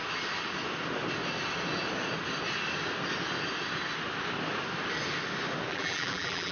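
Covered grain hopper cars of a long freight train rolling past: a steady rolling noise of steel wheels on rail, with faint high wheel squeal now and then.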